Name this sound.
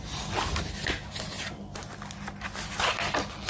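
packaging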